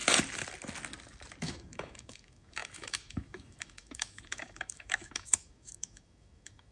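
Plastic bubble-wrap sleeve crinkling and rustling as a metal scooter fork is slid out of it, followed by scattered light clicks and ticks, fading out over the last second or so.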